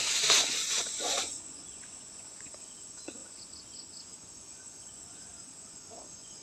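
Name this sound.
footsteps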